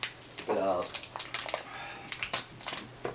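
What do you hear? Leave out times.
A man's wordless vocal sounds.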